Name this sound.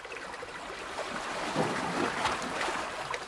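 water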